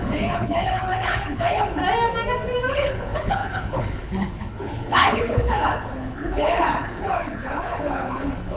janata plot, Hampi, street life
India, Karnataka, Hampi
Karnataka, India